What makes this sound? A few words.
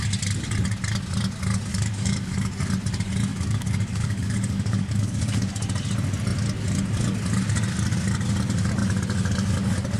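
car engine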